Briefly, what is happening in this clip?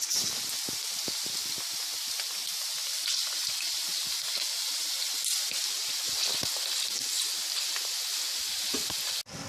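Chicken skins deep-frying in hot oil, with a steady sizzle.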